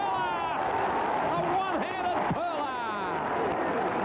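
A male radio commentator shouting excitedly in high-pitched, wavering calls over steady crowd noise.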